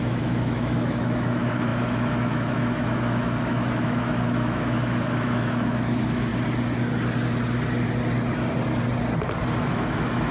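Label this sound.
machine hum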